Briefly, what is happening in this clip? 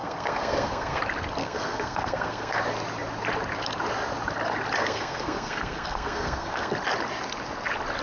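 Kayak paddling on choppy lake water: paddle blades dipping and splashing, with small waves lapping against the hull and scattered drips throughout.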